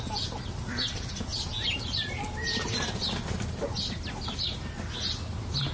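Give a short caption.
Outdoor ambience of many birds chirping in short repeated calls, with chickens clucking.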